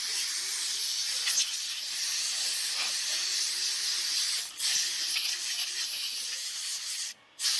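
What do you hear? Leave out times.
Compressed air hissing from an air-gun nozzle as it is blown through a scooter's mesh air filter to dry and clear it after washing. It starts as a quick string of short blasts.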